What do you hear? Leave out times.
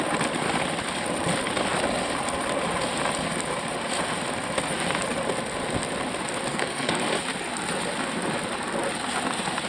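Dog sled moving over snow: a steady scraping hiss from the runners, with scattered small knocks and crunches.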